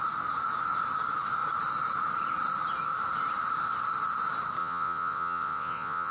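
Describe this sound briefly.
Dense chorus of 17-year periodical cicadas: many males singing at once in one steady, unbroken drone, with a fainter higher buzz that swells and fades.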